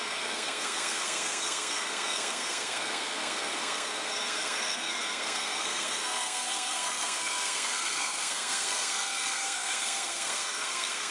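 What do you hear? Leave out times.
Cup grinding wheel in a machine spindle grinding the floor of the rotor pocket in a cast automatic-transmission bell housing: a steady, even hiss of abrasive on metal with the spindle running, as the pocket is taken down to depth in hundredths of a millimetre.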